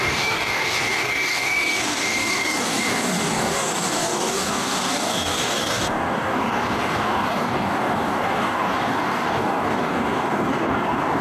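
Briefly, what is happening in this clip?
Jet airliner (Boeing 737) on landing approach: a steady high engine whine over a rushing noise.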